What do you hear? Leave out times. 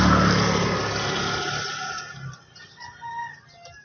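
Light, irregular metal clicks of a hand nut driver turning the bolts of a stainless bag bracket under a scooter seat.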